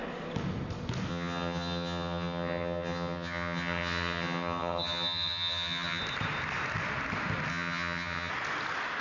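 Sports hall noise during a youth volleyball match: players calling out, scattered thuds of a ball and feet on the court floor, and a referee's whistle held steady for about a second just past midway.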